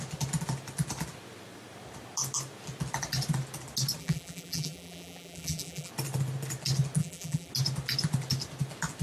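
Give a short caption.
Typing on a computer keyboard: quick, uneven runs of key clicks with short pauses between words and phrases, over a faint steady low hum.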